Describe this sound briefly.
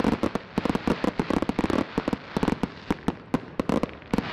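Aerial fireworks display.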